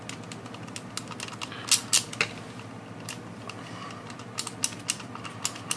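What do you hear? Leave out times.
Screwdriver driving a small screw into the plastic housing of an electric salt and pepper mill while the plastic parts are handled. Scattered light clicks.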